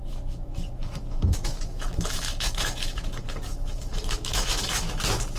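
Trading cards handled and slid against each other with scattered clicks, then a foil-wrapped trading-card pack torn open with crackling rips, loudest about four and a half seconds in.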